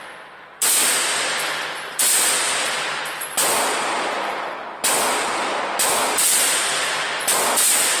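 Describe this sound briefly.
CZ Scorpion Evo S1 carbine fired semi-automatically.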